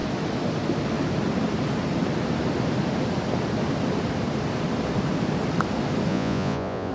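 Steady rushing of water in a wet forest, an even hiss with no break, with a tiny click about five and a half seconds in.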